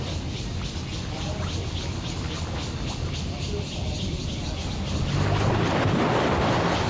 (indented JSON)
{
  "title": "淡水榕堤, Tamsui District, New Taipei City - On the river bank",
  "date": "2015-08-07 18:16:00",
  "description": "Before typhoon, Sound tide, Cicadas cry\nZoom H2n MS+XY",
  "latitude": "25.17",
  "longitude": "121.44",
  "altitude": "7",
  "timezone": "Asia/Taipei"
}